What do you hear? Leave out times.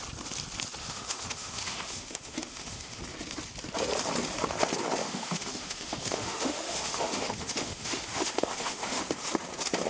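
Hoofbeats of a Curly pony in harness clip-clopping along a rough trail, with the cart and harness clattering and jolting over the bumps.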